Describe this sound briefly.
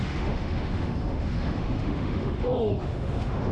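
Wind buffeting an action camera's microphone while a mountain bike rolls fast over a dirt trail, its tyres and suspension making a steady rushing rumble.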